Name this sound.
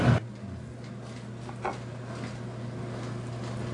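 kitchen tongs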